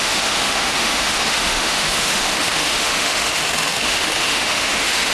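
Steady rushing of flowing stream water at a row of bamboo water wheels, an even noise with no distinct splashes or knocks.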